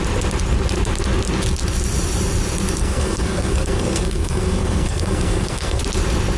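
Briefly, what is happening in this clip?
Wood fire crackling with sharp pops inside a metal stove.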